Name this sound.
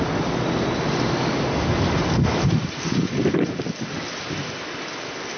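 ambient noise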